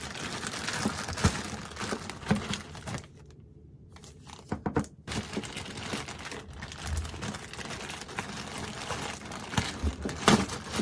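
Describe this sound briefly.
Clear plastic bags crinkling and rustling as they are handled and pulled open, in several stretches with short pauses between them.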